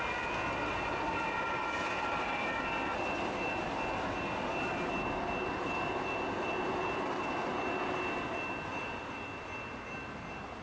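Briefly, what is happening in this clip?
Railroad crossing warning bells ringing steadily as a SACRT light rail train passes through the crossing.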